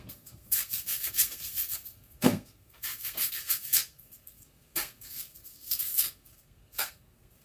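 Dry, papery rubbing and rustling in about six short bouts, typical of an onion's dry outer skin being peeled off by hand.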